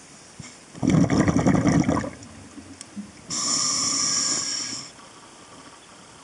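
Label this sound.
scuba regulator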